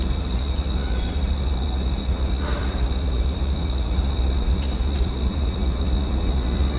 22:30 Film and Television Institute, Pune, India - back garden ambience
operating artist: Sukanta Majumdar
25 February 2022, 22:30